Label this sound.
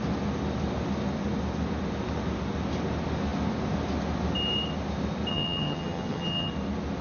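diesel locomotive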